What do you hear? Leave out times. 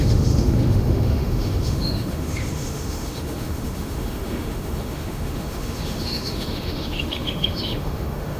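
Outdoor ambience.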